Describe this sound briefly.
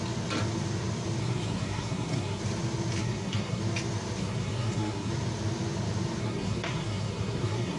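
Pork, celery and onions sizzling in a hot wok with a steady hiss.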